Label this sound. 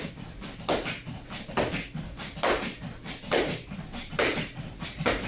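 footsteps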